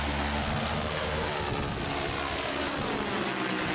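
Multirotor crop-spraying drone taking off and climbing, its propellers running at full power with a loud, steady whir, and the downwash blowing across the ground. The rotor pitch shifts in the second half as it climbs away.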